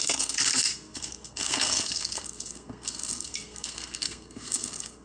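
Glass beads of a long necklace clicking and clattering against each other as it is handled, densest and loudest in the first second, then softer scattered clicks.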